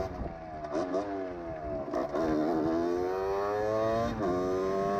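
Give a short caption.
Rieju MRX motorcycle engine under way, its revs climbing and dropping back again and again.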